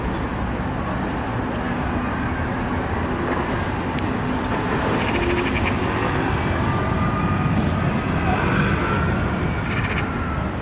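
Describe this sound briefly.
Steady outdoor background rumble and hiss.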